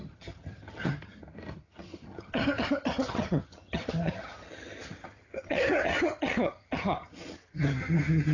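A person coughing in three fits, a wet cough that is still bringing up phlegm.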